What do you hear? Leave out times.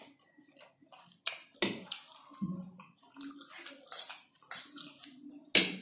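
A man slurping and chewing mouthfuls of fried chow noodles close to the microphone: irregular wet smacking and slurping, with a few sharper clicks such as a fork on the plate.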